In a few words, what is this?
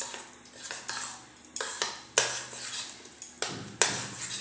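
spoon stirring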